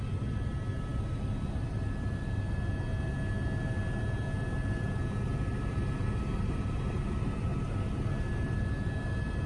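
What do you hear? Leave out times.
Helicopter in flight heard from inside the cabin: a loud, steady low drone of rotor and engine, with faint steady higher tones that come and go.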